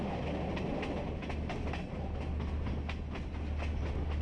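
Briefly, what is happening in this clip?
Passenger train running along the track, heard from beside the moving carriage: a steady low rumble with a constant rapid clatter of wheels over the rails.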